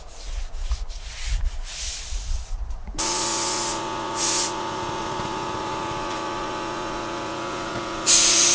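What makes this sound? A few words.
spray gun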